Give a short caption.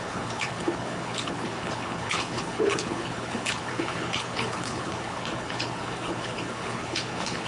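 Close-up mukbang eating sounds of two people eating Samyang cheese-flavour spicy instant noodles with forks: chewing and slurping, with many irregular sharp clicks.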